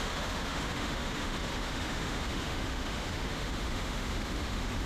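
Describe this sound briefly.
Waterfall rushing: a steady, loud wash of falling water.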